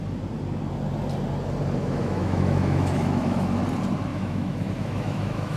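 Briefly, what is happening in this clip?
A motor vehicle driving past.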